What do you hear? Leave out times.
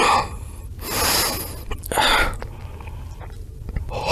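A man sighing and breathing out hard as he stretches his neck.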